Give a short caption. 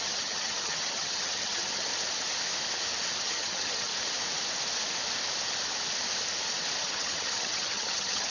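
Small landscaped waterfall tumbling over stacked boulders into a pond: a steady, even rush of falling and splashing water.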